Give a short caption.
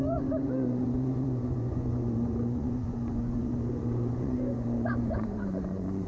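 Jet ski engine running at a steady high speed while towing a rider on an inflatable sea biscuit.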